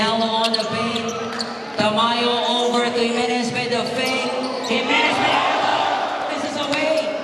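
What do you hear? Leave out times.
A basketball bouncing on an indoor court, with crowd voices chattering throughout and echoing in a large gymnasium.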